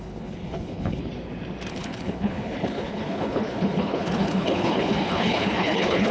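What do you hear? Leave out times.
Fukui Railway electric railcar approaching on single track and passing close by, growing steadily louder.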